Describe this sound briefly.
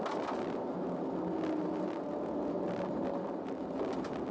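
Glider rolling out along the runway on its landing wheel, heard from inside the cockpit: a steady rumble and rattle of the wheel and airframe with air rushing over the canopy.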